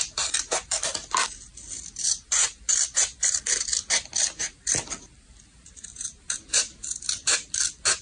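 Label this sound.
scissors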